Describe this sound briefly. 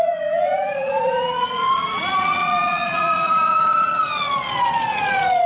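Several fire truck sirens wailing at once, their rising and falling tones overlapping.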